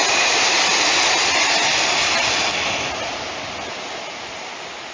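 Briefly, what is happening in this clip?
A long freight train of high-sided open wagons rolling past on the rails, with a steady rumble and clatter of wheels.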